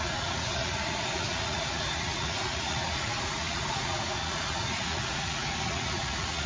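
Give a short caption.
Handheld hair dryer running steadily while drying wet hair: a constant rush of air over a motor hum.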